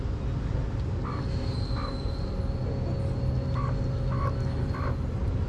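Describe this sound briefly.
A kitten eating wet cat food from a plate at close range, over a steady low outdoor rumble.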